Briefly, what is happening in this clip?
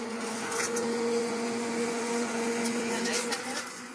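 Handheld immersion blender running steadily, puréeing cooked chunks of carrot soup in a stainless steel saucepan.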